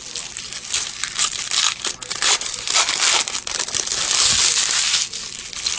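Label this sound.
card pack wrapper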